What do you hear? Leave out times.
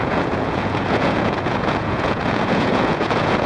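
Moped scooter engines running under way, mixed with heavy wind rush on the microphone from riding.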